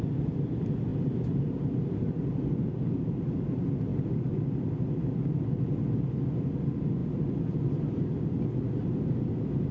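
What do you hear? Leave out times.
Steady cabin noise inside an Airbus A321-200 descending on approach: a constant low rumble of the engines and airflow heard through the fuselage, with no change in level.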